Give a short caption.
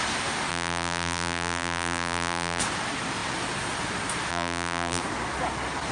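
Steady city traffic noise mixed with indistinct talk from people standing close by.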